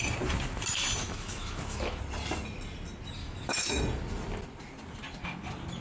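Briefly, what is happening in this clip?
Metal hand tools and parts clinking and scraping against each other and the concrete floor in several separate bursts.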